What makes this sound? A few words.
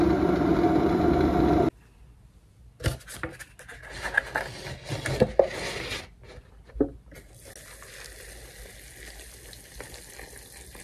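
electric kettle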